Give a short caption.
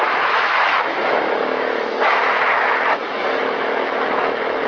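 Dual-sport motorcycle engine running at a steady pace under a loud, steady rushing noise.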